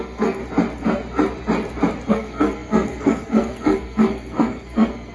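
Steam locomotive chuffing played by a RailPro sound module through the speaker of a G scale trailing battery car. It gives an even beat of about three chuffs a second.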